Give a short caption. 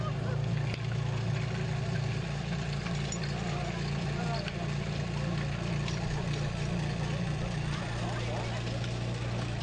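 Portable fire pump engine running hard, driving water through the hoses for a fire attack.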